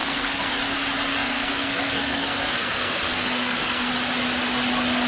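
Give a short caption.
Steady rush of falling water from a waterfall.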